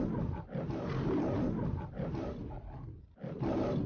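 A big cat roaring, several roars in a row with short breaks between them, the last one loud again near the end.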